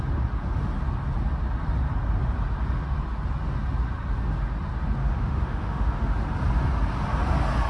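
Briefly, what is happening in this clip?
Steady road and wind noise of a car driving at highway speed, mostly a low rumble.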